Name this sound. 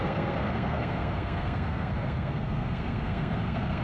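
jet engine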